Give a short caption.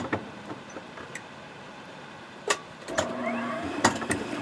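Industrial sewing machine stitching.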